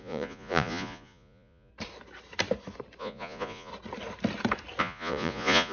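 Rummaging in a drawer: plastic battery blister packs and loose items clicking, scraping and crinkling as they are handled, with a brief pause about a second in.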